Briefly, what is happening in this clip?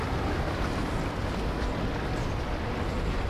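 Steady wind blowing across the camera microphone, a constant low rumbling noise.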